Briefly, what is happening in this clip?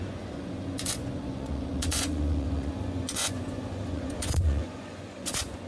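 Electric welder tack-welding a steel patch panel onto a car's rusted rocker.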